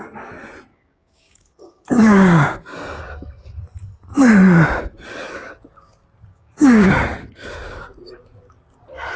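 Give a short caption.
A man grunting loudly with effort on each rep of a heavy one-arm seated cable row.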